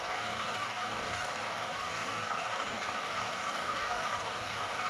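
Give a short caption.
Hydraulic vibratory hammer clamped to a 1650 mm steel casing, running steadily as it vibrates the casing down into the ground. A continuous mechanical rattle and hum that holds at one level throughout.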